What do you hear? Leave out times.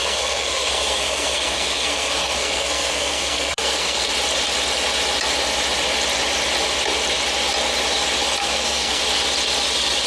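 Caramel soy sauce sizzling and bubbling in a nonstick pan around slices of king trumpet mushroom as it reduces.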